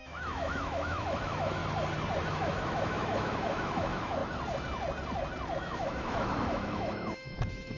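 Police siren sounding in quick, repeated falling sweeps, about two and a half a second, over the running engine and road noise of the vehicle. It cuts off near the end, followed by a short thump.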